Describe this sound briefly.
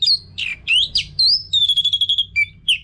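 Orange-headed thrush singing loudly, in repeated bursts of quick, varied whistled phrases with short pauses between them, and higher, thinner notes in the later bursts.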